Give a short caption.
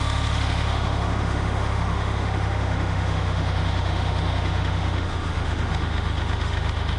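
Tractor diesel engine running steadily at low revs.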